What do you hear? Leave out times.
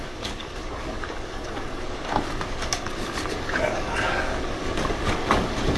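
Stiff white plastic vent elbow being twisted and pulled loose from a tankless water heater's vent collar.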